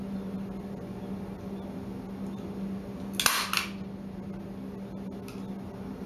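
A staple gun firing once about halfway through, a sharp clack in two quick parts as it drives a staple through upholstery fabric into a wooden chair frame.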